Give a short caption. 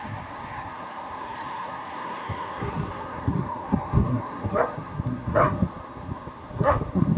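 A dog barking in short bursts.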